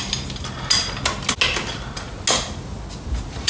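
Irregular metallic clicks and clinks, about half a dozen sharp ones with short ringing tails, from hand tools and steel bolts as the bolts holding the front face on a CD009 transmission case are taken out and set down.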